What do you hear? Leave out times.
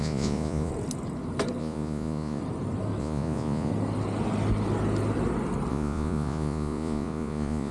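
Steady low rumble of city traffic and road noise heard from a moving bicycle.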